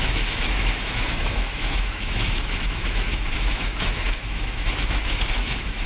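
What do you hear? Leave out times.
Motorcycle on the move.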